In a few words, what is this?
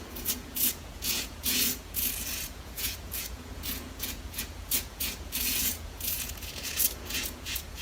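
safety razor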